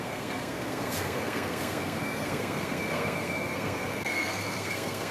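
Steady din of sawmill line machinery running, with a constant high whine that steps down slightly in pitch about three and a half seconds in.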